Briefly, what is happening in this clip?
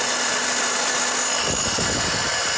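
Power drill turning a roller grain mill as it crushes malt.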